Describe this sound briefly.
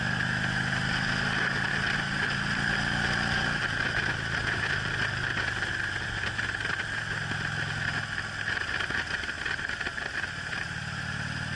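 Harley-Davidson touring motorcycle's V-twin engine running at road speed, with wind and road noise.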